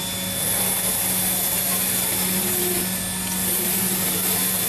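UV flatbed tile printer running: a steady mechanical hum with a strong fan-like hiss from its motors and fans. The hiss dips briefly near the start and again about three seconds in, while the print carriage sweeps back and forth over the tiles.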